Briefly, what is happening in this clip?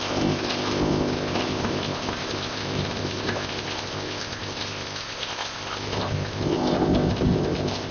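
Heavy rain pouring down steadily in a summer thunderstorm.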